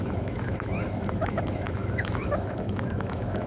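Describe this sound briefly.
Rose-ringed parakeets feeding on rice grains on a concrete ledge: a steady scatter of small sharp clicks from beaks pecking, with occasional short calls.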